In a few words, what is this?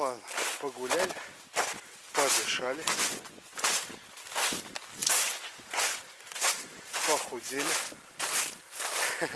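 footsteps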